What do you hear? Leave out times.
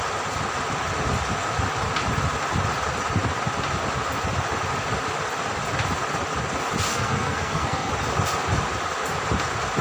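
Chalk writing on a blackboard, with a few faint taps and scrapes, over a steady background noise with an uneven low rumble.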